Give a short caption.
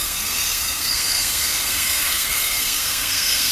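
Freight train of autorack cars rolling past: a steady rumble of wheels on rail with high-pitched wheel squeal that swells and fades.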